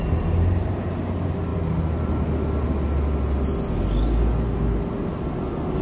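Low, steady rumble of street traffic, with a motor vehicle's engine running close by.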